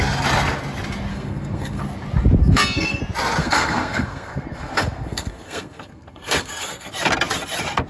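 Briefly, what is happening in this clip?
Slate ripper worked under a roof slate and jerked against its hidden nails: a run of sharp, irregular metal-on-slate knocks and scrapes as the slate is worked loose.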